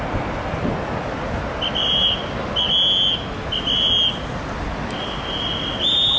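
Steady road traffic noise with a high-pitched, whistle-like tone sounding in short blasts about a second apart, then held longer and louder near the end.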